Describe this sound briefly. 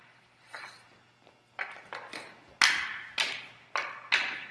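Hockey stick blade knocking a puck across a gym floor while stickhandling.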